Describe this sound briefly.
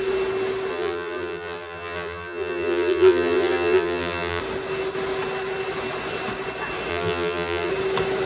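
An electric motor running steadily with a constant whine over a rushing, vacuum-like noise.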